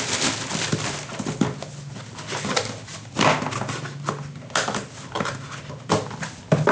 Bunyi no.8 buang sampah
trowing garbage ambience
garbage, sandyrb, rubbish, cleaner